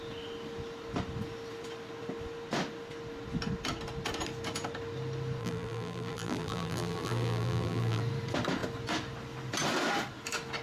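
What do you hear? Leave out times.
Steel parts clinking and clacking as an unpowered angle grinder and pieces of angle iron are handled, bolted and fitted together, in irregular knocks that bunch up in a few short clusters. A faint steady hum runs underneath.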